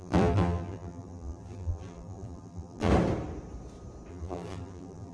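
Two loud knocks about two and a half seconds apart, each ringing out briefly, with a few faint knocks between.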